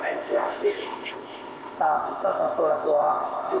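A public-address announcer speaking over the stadium loudspeakers, reading out a field-event result, with a pause of about a second near the middle.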